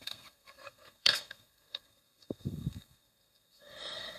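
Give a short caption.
Hands handling modelling clay and a clear plastic piece on a tabletop.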